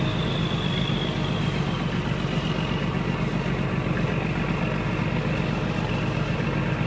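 Steady low drone of an idling engine, unchanging throughout, with a faint high tone that slowly falls in pitch.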